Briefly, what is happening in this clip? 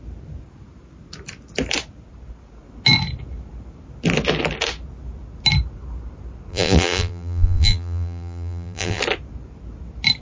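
Short, light clicks and clinks of small hard sealing-wax pieces and metal tweezers against a clear plastic compartment box, about ten of them spaced unevenly, some with a faint high ringing.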